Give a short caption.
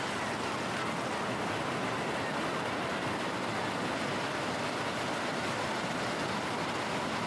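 Ocean surf breaking on a beach: a steady, continuous rush of waves.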